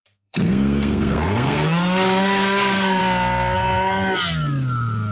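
Stihl FS 2100 brush cutter's two-stroke engine starting about half a second in, revving up to a high, steady pitch, then dropping back toward idle near the end.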